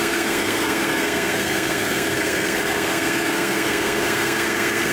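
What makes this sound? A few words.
diesel engine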